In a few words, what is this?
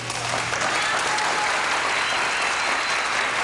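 crowd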